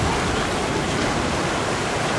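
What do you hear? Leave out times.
Atlantic surf washing and breaking over shoreline rocks.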